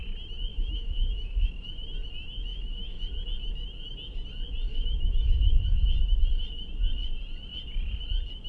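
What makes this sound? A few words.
frog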